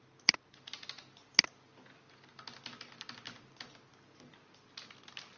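Typing on a computer keyboard: a run of light keystrokes, with two much louder, sharp clicks about a second apart near the start.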